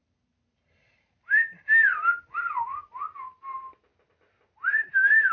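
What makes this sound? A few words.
whistling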